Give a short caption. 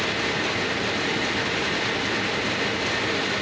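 Factory machinery running steadily: a loud constant mechanical noise with two steady tones.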